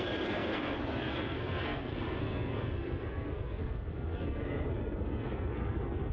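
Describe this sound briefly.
Boeing 737-800's twin CFM56-7 turbofan engines at take-off thrust.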